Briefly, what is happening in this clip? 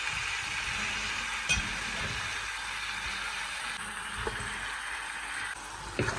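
Raw chicken wings sizzling in hot oil and fried onion masala in a steel pressure-cooker pot.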